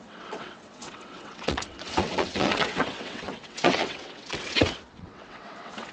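Plants being handled and set into a pickup truck's bed: rustling leaves and pots, with several sharp knocks as they are put down.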